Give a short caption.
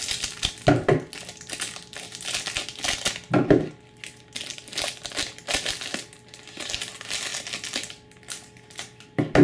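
Clear plastic shrink-wrap crinkling and crackling continuously as it is peeled and crumpled off a stack of trading cards, with a few duller knocks of the handling in between.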